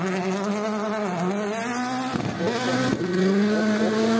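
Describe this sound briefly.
Rally car engine at full stage speed.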